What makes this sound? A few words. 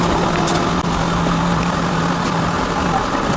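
subway train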